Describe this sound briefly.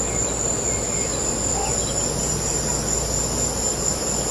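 Crickets trilling in a steady, continuous high-pitched chorus.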